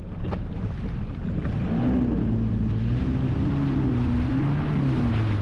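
Yamaha jet ski engine throttling up about one and a half seconds in and then running under power, its pitch wavering up and down, with water rushing past the hull.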